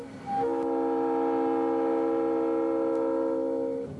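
Diesel freight locomotive's multi-chime air horn at a grade crossing: a short blast at the start, then one long steady chord of several notes held for about three and a half seconds and cut off near the end. Under it, the rumble of the freight train rolling past.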